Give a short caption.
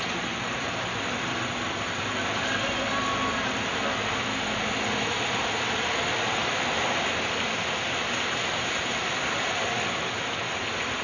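Steady, even rushing of water: rain and floodwater running across a flooded street.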